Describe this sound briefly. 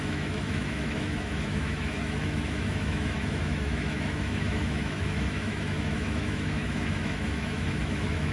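Bosch Series 6 i-dos front-loading washing machine running its wash tumble: a steady motor hum under the swish of a load of wet fleece hoodies turning in the drum.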